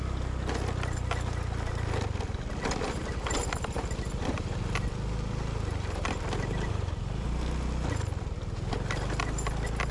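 Honda automatic scooter running at low speed over a rutted dirt track: a steady low engine hum with frequent knocks and rattles as the bike jolts over the bumps.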